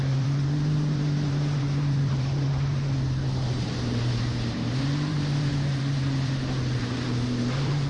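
Jet ski engine running at speed over a steady hiss of wind and water. Its note drops about three and a half seconds in and climbs back a second later as the throttle is eased and reopened.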